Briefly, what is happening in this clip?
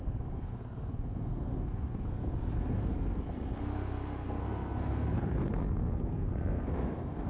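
A quick run of sharp clicks.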